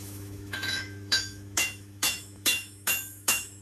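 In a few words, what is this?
forging press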